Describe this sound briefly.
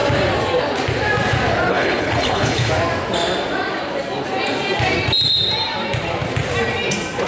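Noise of a volleyball match in a gym. Spectators and players shout and cheer over one another, and the ball repeatedly slaps off hands and thumps on the hardwood floor, all echoing in the large hall.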